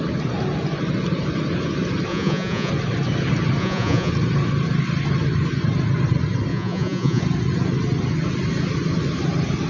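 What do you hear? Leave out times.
Steady low rumble of a motor vehicle engine running.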